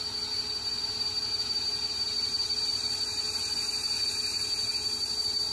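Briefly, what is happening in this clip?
Lathe cutting tool taking a rough turning pass along a D2 tool-steel roller at 340 rpm: a steady high-pitched whine from the cut over the hiss of spray-mist coolant.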